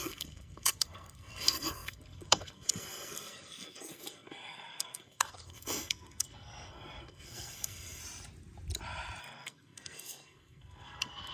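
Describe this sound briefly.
Two people eating noodle soup close to the microphone: chewing, with sharp clicks and scrapes of chopsticks against the bowls scattered irregularly throughout.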